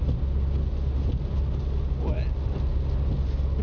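Steady low drone of a Citroën C4 Grand Picasso HDi diesel cruising at motorway speed, about 118 km/h, heard from inside the cabin: engine and tyre noise on a wet road.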